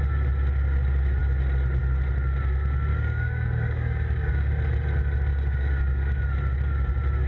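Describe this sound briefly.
CF Moto ZFORCE 800EX side-by-side's V-twin engine running steadily while driving, with a heavy low rumble and a thin whine that wavers in pitch.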